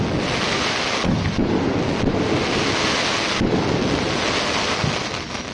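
A 66-shot consumer firework cake (King of Willows) firing its last shots: a thump every second or so over a continuous hiss from the bursting stars. It dies away near the end, after one last sharp crack.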